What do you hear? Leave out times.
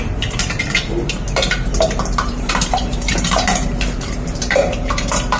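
Thick curd dripping and plopping as it is scooped and scraped by hand from an aluminium pot into a clay pot, with small knocks of metal against clay.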